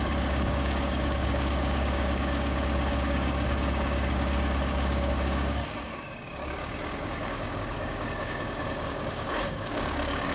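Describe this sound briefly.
Scania 144C 530 heavy recovery truck's V8 diesel idling steadily.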